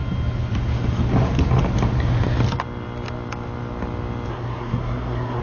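Clicks and rustles from equipment being handled, over a constant low hum. About two and a half seconds in, a steady drone of many pitches starts abruptly and holds.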